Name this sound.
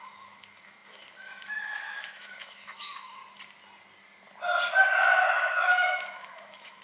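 rooster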